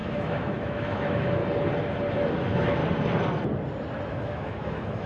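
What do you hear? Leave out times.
Airbus A320neo airliner's turbofan engines running as the plane rolls along the runway: a steady rushing engine noise with a faint steady whine.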